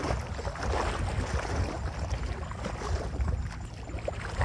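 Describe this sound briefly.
Floodwater draining down a small street drain hole, a steady trickling and gurgling.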